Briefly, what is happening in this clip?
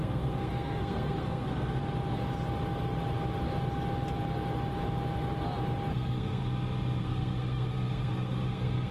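Helicopter cabin noise in flight: the steady drone of the engine and rotor with a constant high whine over it.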